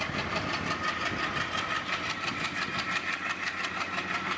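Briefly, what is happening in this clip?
Two Indian Railways diesel-hauled trains passing each other on adjacent tracks.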